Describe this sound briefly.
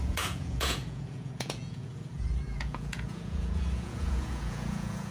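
Metal knocks and clicks from a twin-tub washing machine's wash gearbox being taken apart by hand.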